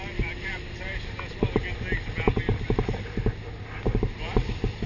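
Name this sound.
footsteps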